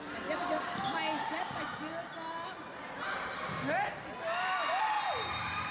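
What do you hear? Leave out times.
Indoor volleyball rally.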